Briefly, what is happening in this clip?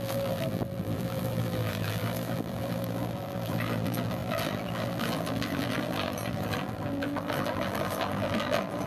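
A hydraulic crawler excavator's diesel engine running steadily under load, with a steady whine, while its bucket scrapes and knocks against broken concrete rubble.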